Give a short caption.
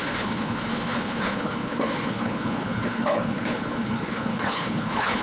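Rice, tuna and broccoli sizzling in a frying pan while a spoon scrapes and clinks against the pan as the food is stirred.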